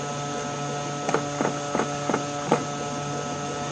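A 3D-printed faceting machine running under automatic control: a steady electric motor hum with a few faint tones above it, and a series of about six sharp ticks in the second half as its stepper motors move the axes.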